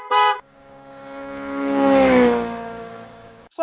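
Two quick horn beeps, then a vehicle passes by: its steady pitched tone swells, drops in pitch as it goes past about two seconds in, and fades away. A voice begins right at the end.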